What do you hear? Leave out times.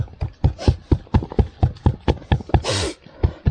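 A trekking pole pounding something to crush it fine.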